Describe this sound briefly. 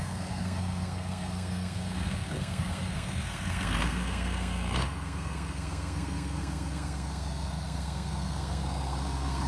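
Kubota DC-60 combine harvester's diesel engine running steadily.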